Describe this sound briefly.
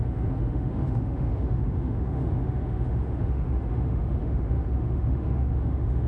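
Car driving at road speed: a steady low rumble of tyres on tarmac and engine noise, with no breaks or sudden events.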